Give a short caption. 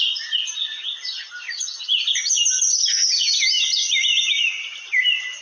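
A chorus of small birds chirping and trilling, their calls overlapping densely and rising and falling in pitch.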